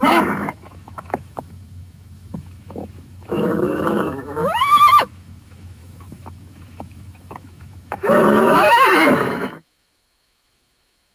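A horse whinnying: a short call at the start, a call rising in pitch about five seconds in, and a longer wavering call near the end, with light knocks between the calls.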